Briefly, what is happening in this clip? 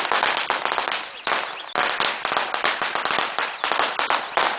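Firecrackers going off in a long, rapid series of sharp bangs.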